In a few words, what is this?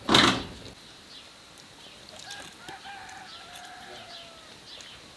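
paper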